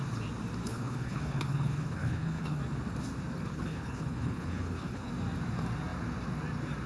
Av. de lEsplanade, Montréal, QC, Canada - Tennis court in busy park
Jeanne Meance Courts, Zoom MH-6 and Nw-410 Stereo XY
Québec, Canada, 23 August, 20:06